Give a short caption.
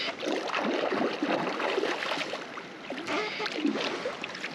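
Fly line being stripped in by hand while a hooked trout is played, giving irregular swishing and rustling noises over water.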